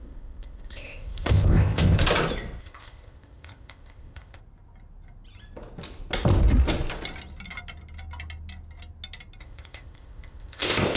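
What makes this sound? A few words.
clothes hangers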